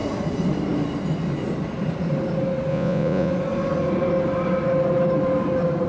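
Loaded double-deck car-transporter wagons of a freight train rolling past with a steady rumble of wheels on rail. A steady wheel squeal comes in about two seconds in and holds until near the end.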